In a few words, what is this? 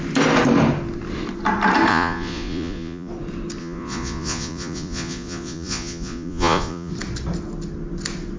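hair clippers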